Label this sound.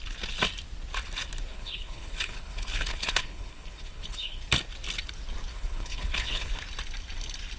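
wind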